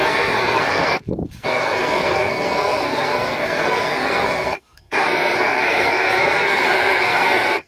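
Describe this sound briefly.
Propane gas torch burning with a steady roar of the flame, as used to shrink heat-shrink sleeves onto cable cores.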